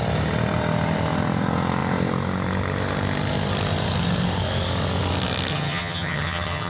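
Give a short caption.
Several racing motorcycles lapping a circuit, their engines continuously rising and falling in pitch as the riders accelerate and back off through the bends.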